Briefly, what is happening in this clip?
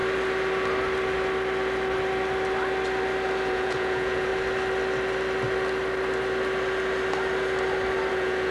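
A steady hum: one constant mid-pitched tone over an even hiss, with a few faint ticks.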